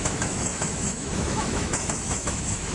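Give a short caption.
Freight train cars rolling past close by: a steady rumble of steel wheels on rail, with frequent sharp clicks as the wheels cross rail joints.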